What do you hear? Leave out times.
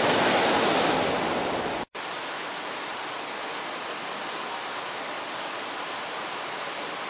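E2 series Shinkansen trains passing at speed in heavy rain.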